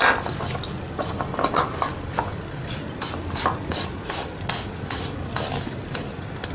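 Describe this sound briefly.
Light metallic clicks and scrapes as an isobutane gas canister is screwed onto the brass valve of an EPIgas APSA-3 hose stove.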